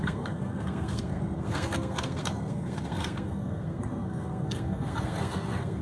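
Steady low rumble of a car rolling slowly, heard from inside the cabin, with a few sharp crackling clicks about one and a half to two and a half seconds in.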